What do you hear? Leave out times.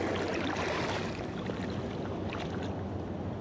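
River water rushing steadily.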